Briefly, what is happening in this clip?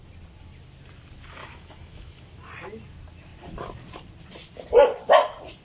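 Several dogs barking.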